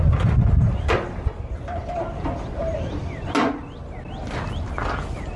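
Birds chirping outdoors, with a few sharp knocks and clicks; the loudest, a single sharp click, comes about three seconds in.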